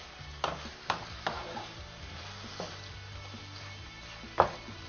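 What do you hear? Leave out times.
Raw chicken pieces sizzling in masala in a non-stick kadai while a wooden spatula stirs them, with irregular knocks and scrapes of the spatula against the pan.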